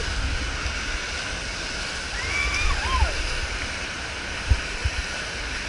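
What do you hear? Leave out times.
Whitewater of a river rapid rushing steadily around an inflatable raft.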